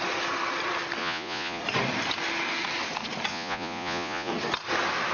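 Playing cards being rapidly handled and flicked through by hand, a papery rustling with many quick clicks, over steady workshop noise and a faint hum.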